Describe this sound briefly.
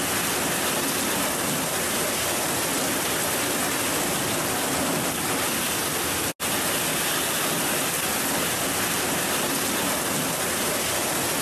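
Heavy rain pouring steadily, a dense even hiss with no thunder heard.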